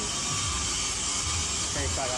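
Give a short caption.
Scattered voices over a steady outdoor rumble and hiss.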